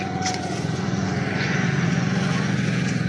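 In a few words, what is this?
vehicle engine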